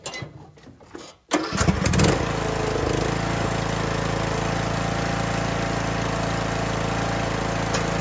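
A few light clicks, then a Troy-Bilt riding mower's engine cranks and catches about a second in, settling into a steady run.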